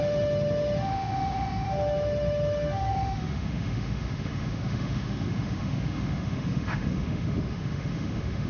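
Level-crossing warning alarm sounding a two-tone signal, switching between a low and a higher note about once a second, then cutting off about two and a half seconds in as the barriers lift and the crossing reopens. Underneath, waiting motorbikes and cars run with a steady traffic rumble.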